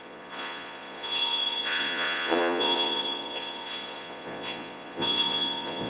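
A bell rung three times, each ring a bright metallic tone that dies away.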